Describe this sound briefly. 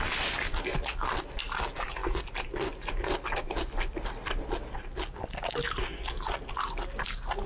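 Close-miked chewing and biting of braised offal and bok choy: a steady run of wet, smacking clicks and soft crunches.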